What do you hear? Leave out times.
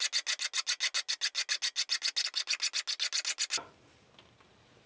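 Steel blade of a Japanese deba knife being hand-polished, scraped back and forth across a wrapped abrasive board in repeated rasping strokes.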